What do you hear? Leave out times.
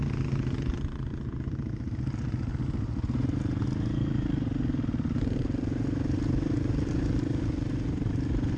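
KTM enduro motorcycle engine running under load, heard on board from the rider's helmet camera.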